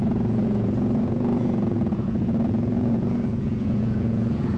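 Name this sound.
road traffic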